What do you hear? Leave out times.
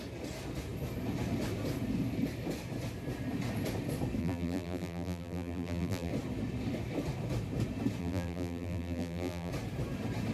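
A passenger train's coaches rushing past at close range on the adjacent track: a loud, steady rumble with a rapid clickety-clack of wheels over rail joints, heard from the doorway of a train on the next line.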